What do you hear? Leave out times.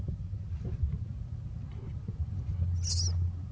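Newborn long-tailed macaque crying in short, shrill, high squeals.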